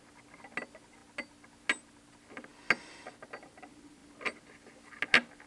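Scattered light clicks and taps of handling, about ten of them at irregular intervals, a few with a short bright ring, over a faint steady hum.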